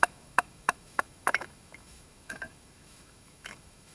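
A Magnusson Swedish army knife splitting a small stick of kindling: six quick, sharp wooden knocks in the first second and a half as the knife and stick are driven down onto the log, then two fainter knocks.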